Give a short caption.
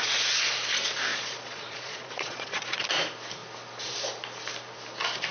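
A sheet of paper being handled and folded by hand: irregular rustling and crinkling as the folds are made and creases pressed.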